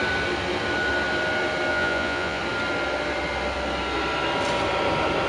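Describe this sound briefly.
The combustion-air blower of an 8 kW diesel air heater runs steadily in its shutdown cool-down cycle, a rushing air noise with a faint whine that slowly drops in pitch. It is blowing weaker than normal because the car battery is nearly flat and its voltage has sagged low.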